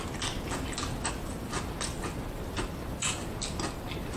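A person chewing a mouthful of tortilla chips with the mouth closed: a rapid series of small crisp crunches, about three a second, with one sharper crunch a little past three seconds in.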